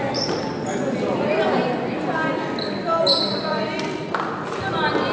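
Indoor volleyball play in an echoing gym: a volleyball knocking and short high squeaks on the court floor, with players' and onlookers' voices in the background.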